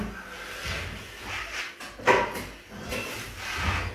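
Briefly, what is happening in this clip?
Knocks and clatter of kitchen handling.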